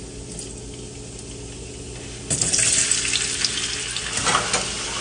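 Diced potatoes go into hot oil with cumin seeds and start sizzling suddenly about two and a half seconds in. A spoon knocks once against the pan a couple of seconds later. Before the potatoes go in there is only a low, steady hum.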